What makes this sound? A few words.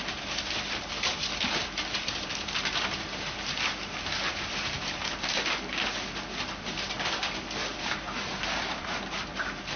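newspaper rustling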